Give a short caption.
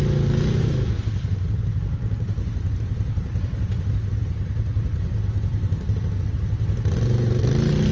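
Quad (ATV) engine revving hard in two spells, pitch rising and falling, as it is driven through a deep mud-and-sand trench.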